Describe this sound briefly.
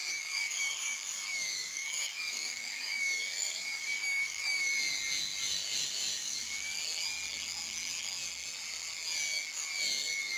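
Handheld electric drill spinning a sanding disc on a yellow backing pad against a wet plastic headlight lens.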